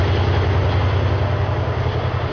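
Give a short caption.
TransPennine Express Class 68 diesel locomotive propelling its coaches past and away.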